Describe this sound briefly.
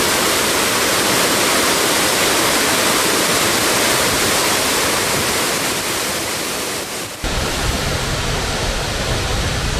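Steady rushing of water plunging over Victoria Falls into the gorge, at dry-season flow.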